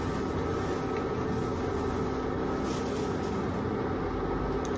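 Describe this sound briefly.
Steady electric hum with a few fixed tones from the touch-control cooktop running under a lidded wok of crab simmering in coconut milk on medium heat, with a couple of brief clicks or pops.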